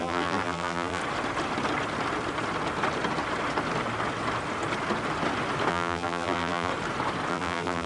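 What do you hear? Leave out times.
Steady rain falling: an even hiss of rainfall with scattered drop ticks.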